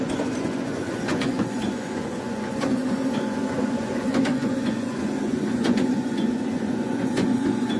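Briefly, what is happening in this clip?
Freshly overhauled Baader 187 fish filleting machine running while filleting fish.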